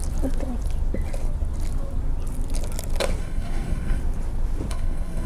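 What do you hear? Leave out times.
Hands handling marinated, masala-coated fish on a platter: faint wet squishes and small taps.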